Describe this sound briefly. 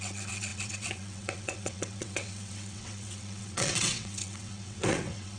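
Frozen white chocolate being grated on a metal box grater.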